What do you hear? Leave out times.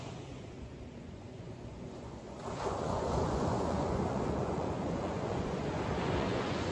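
Small ocean waves breaking and washing up a sandy beach, the surf rising and falling in three surges with quieter lulls between them.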